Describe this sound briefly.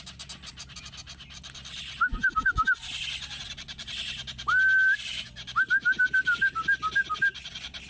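Loud whistled calls.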